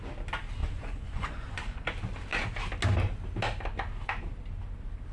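Light plastic clicks and taps, a scattered handful with the loudest just past the middle, as a Pinlock anti-fog insert and a dark-tinted helmet visor are handled and pressed together.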